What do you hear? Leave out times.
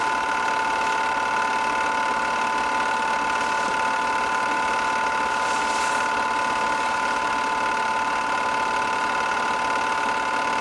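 8mm film projector running: a steady motor whine with an even mechanical clatter underneath, unchanging throughout.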